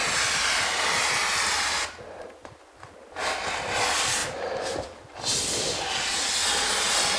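Steady, even hiss of room tone, with no distinct knocks, taps or strokes.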